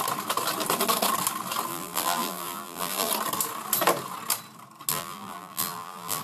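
Two Beyblade Burst Turbo spinning tops whirring on the plastic floor of a battle stadium, a steady whirring hum broken by repeated sharp clacks as they strike each other. The whirr grows fainter as the tops lose speed.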